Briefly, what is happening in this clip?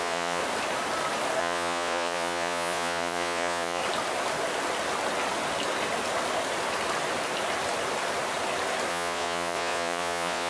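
A steady, even rushing hiss with the sound of rain or running water, unchanging throughout.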